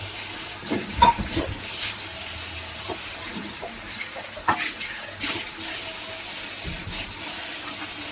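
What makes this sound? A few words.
kitchen tap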